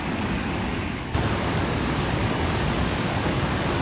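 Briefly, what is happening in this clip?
Niagara River whitewater rapids rushing: a steady, dense wash of water noise with no letup. There are small sudden shifts in level.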